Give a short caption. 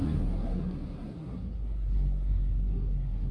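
Toyota Camry 3.5-litre V6 running, heard inside the cabin.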